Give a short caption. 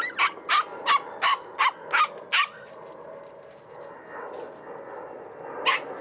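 Young podenco puppy yipping at a brush pile.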